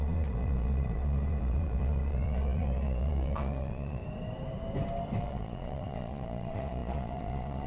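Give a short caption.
JR West 223 series 6000-subseries electric train starting from a station, heard from inside the car.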